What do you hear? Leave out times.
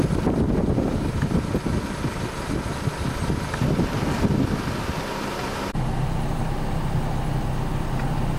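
Car driving, heard from inside the cabin.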